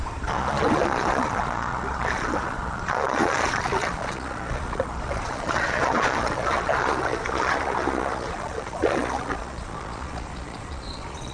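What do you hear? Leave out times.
Legs wading through shallow creek water.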